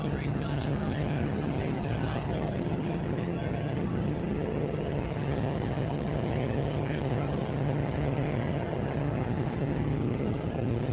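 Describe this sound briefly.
Light propeller plane's engine and rushing air heard inside the cabin: a loud, steady drone with a low hum.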